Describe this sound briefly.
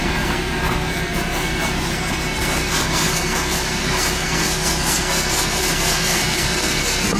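A vacuum motor runs with a steady hum.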